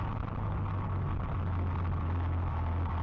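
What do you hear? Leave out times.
Motorcycle engine running under way, heard close up from a camera on the bike's leg protector, its pitch rising and falling with throttle and gear changes, over heavy steady road and wind noise.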